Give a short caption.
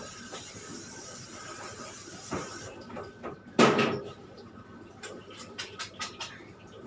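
Handheld pet-grooming shower sprayer hissing steadily as water runs onto a dog's coat in a stainless-steel tub, with scattered knocks.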